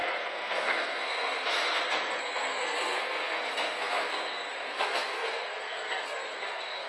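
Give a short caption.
Automatic tin can filling and capping line running: a steady mechanical din with irregular clicks and knocks, and a thin high steady whine over it.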